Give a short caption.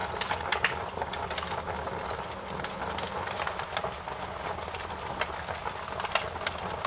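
Fire crackling in a fireplace: a steady hiss with frequent short, sharp pops.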